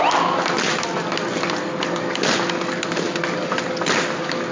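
Evzone marchers' tsarouchi shoes stamping on the asphalt in unison, three sharp stamps evenly spaced about a second and a half apart.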